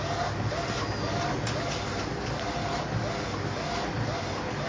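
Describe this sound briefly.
Epson Artisan 1430 inkjet photo printer printing: the print-head carriage shuttles back and forth in a steady, even rhythm with a short whirring tone on each pass, while the paper feeds out line by line.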